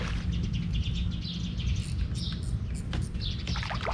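Steady low wind rumble on the microphone with faint high bird chirps, and a sharp click about three seconds in, while a hooked bass is played at the boat.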